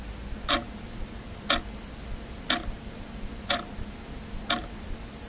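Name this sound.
clock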